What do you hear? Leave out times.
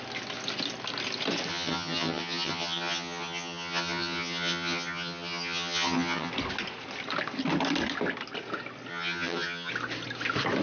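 Water splashing and running in a kitchen sink.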